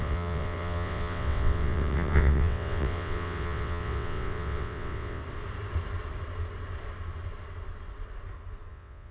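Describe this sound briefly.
Toyota Celica Supra with a 7M-GE straight-six being driven hard.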